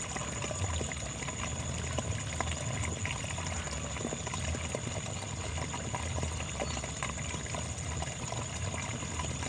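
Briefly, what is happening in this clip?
Waterfall: water pouring and splashing steadily, with a low rumble underneath.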